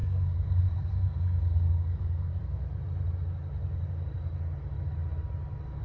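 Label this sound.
truck engine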